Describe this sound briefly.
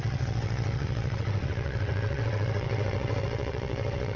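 Ducati Panigale V2's 955 cc Superquadro L-twin idling steadily through its exhaust.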